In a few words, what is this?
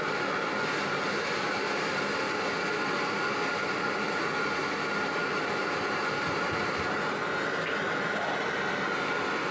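gas torch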